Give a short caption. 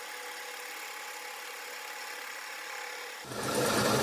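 Bridgeport milling machine's insert face mill taking a light finishing cut across a metal plate: a steady whine of several tones.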